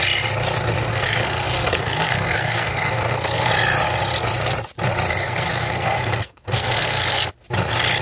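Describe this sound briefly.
Scroll saw running and cutting through thin wood: a steady buzz and rasp from the reciprocating blade, cut off briefly several times.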